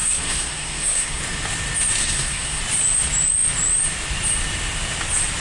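Forest ambience: a thin, high chirp repeating about once a second over a faint steady high whine, with brief crackles of brush and leaf litter twice in the first half as someone pushes up through the undergrowth.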